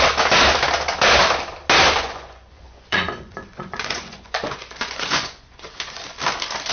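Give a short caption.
Shattered glass and plastic layers of an LCD monitor panel crunching and crackling in about a dozen irregular bursts.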